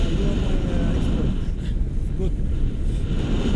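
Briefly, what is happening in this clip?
Wind buffeting the camera microphone in paraglider flight.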